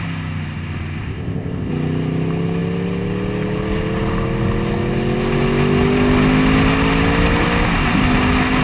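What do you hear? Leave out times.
Sport motorcycle engine at track pace, heard from on the bike.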